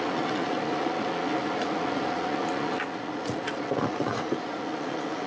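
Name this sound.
machine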